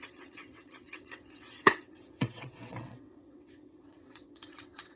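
A spice shaker of dried minced onion being shaken rapidly over a bowl of ground beef, rattling about five times a second, then stopping about one and a half seconds in. A sharp click and a duller knock follow as the shaker is handled and set down.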